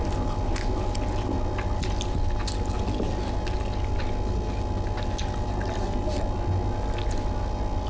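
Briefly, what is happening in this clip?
A person chewing and eating food close to the microphone.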